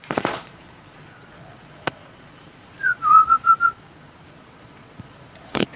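A short whistled phrase about two and a half seconds in: a quick dip in pitch, then four short notes at one steady pitch. Sharp clicks near the start and about one and a half seconds in, and a loud double click about five and a half seconds in.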